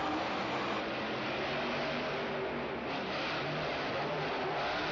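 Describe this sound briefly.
Monster truck engine revving hard under full power, loud and steady.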